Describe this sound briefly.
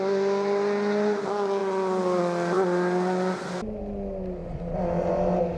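Peugeot 208 VTI rally car's engine revving hard on a stage, its pitch rising and falling with gear changes and throttle.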